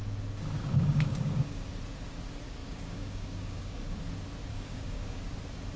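A low steady hum, with a slightly louder low rumble for under a second about a second in.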